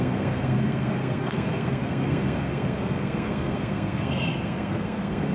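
Steady rumble of road traffic with engine drone, broken by a brief high chirp about one and a half seconds in and a short high tone near the four-second mark.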